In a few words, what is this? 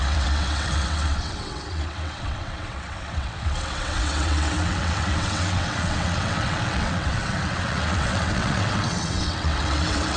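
motor grader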